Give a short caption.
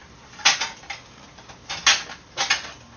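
Plates and serving utensils clinking and knocking together as food is dished up: a string of sharp clatters.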